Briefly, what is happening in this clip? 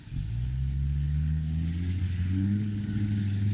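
Land Rover Discovery engine revving up and down over and over as the truck ploughs through a deep mud-water hole, with muddy water churning and splashing.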